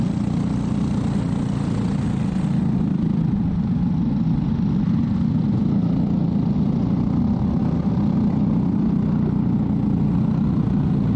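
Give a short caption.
Briggs & Stratton LO206 single-cylinder four-stroke kart engine heard from the driver's seat, running steadily at low revs with the karts around it.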